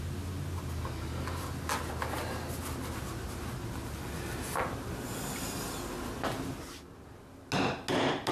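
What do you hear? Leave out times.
Leather maul striking a hand punch driven into heavy holster leather on a poly pounding board.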